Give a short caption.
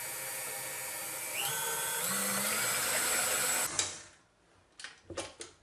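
KitchenAid stand mixer with its wire whisk whipping cream: the motor runs steadily.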